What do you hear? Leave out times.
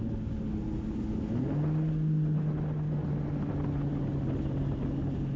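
Yamaha WaveRunner jet ski engine running under way.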